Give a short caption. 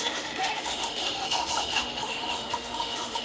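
Thin stream of water from a Waterdrop G3P800 reverse osmosis faucet pouring into a large drinking glass as it fills, over a steady hum from the system's booster pump running under the sink.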